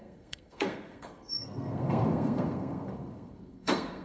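A sliding window panel being pushed up: a couple of light knocks and a brief squeak, a sliding rumble lasting about two seconds, then a sharp clack as it stops near the end.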